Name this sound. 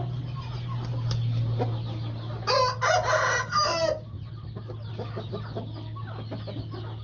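rooster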